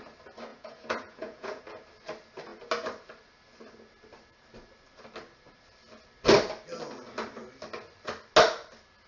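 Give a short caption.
Molded plastic parts of a Step2 toddler chair being handled and fitted together, a scatter of light clicks and knocks.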